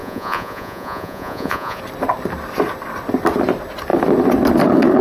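Plastic ball rolling and rattling round the ring track of a cat scratcher toy as a cat bats it, starting about four seconds in, after a few light clicks of paws on the plastic.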